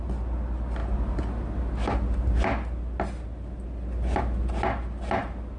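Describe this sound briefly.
Chef's knife chopping eggplant on a wooden cutting board.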